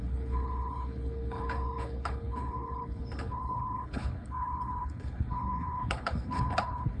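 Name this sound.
reversing alarm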